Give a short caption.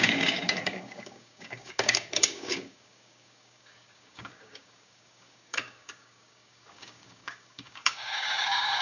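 Wooden toy trains handled on wooden railway track.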